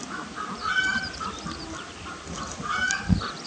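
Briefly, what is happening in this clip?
Farmyard poultry calling.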